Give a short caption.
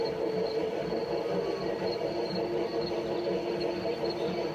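H0-scale model narrow-gauge steam locomotive running with a coach up a mountain layout's track: a steady mechanical hum with held mid-pitched tones that shift now and then, and a thin high whine over it.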